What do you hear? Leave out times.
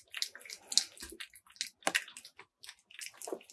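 Cat eating wet food from a bowl close to the microphone: wet chewing and lapping, a stream of short, irregular clicks.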